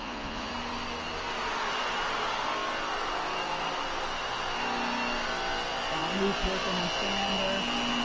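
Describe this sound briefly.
Handheld electric polishing tools working the aluminum body of a dump truck.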